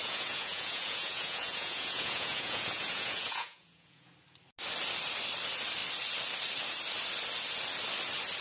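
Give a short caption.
Aluminium stovetop pressure cooker whistling.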